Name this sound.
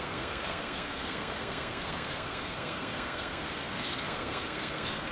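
paintbrush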